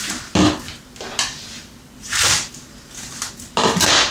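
Clear plastic film crinkling and rustling in several short bursts as it is rolled and pulled tight around a log of raw foie gras. The loudest crinkle comes near the end.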